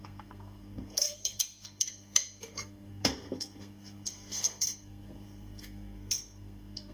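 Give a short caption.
Scattered light clicks and clinks of a spoon and spice containers against a stainless steel bowl as a marinade's ingredients are added, over a steady low hum.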